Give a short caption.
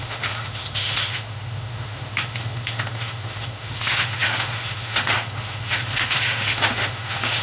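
Paper and card being handled and shuffled: rustling.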